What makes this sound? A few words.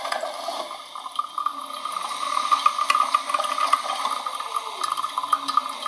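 coffee machine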